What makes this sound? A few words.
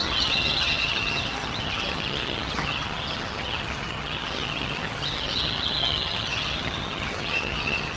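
birds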